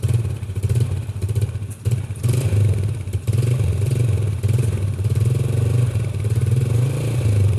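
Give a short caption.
Small underbone motorcycle being kick-started: a couple of knocks from the kick lever.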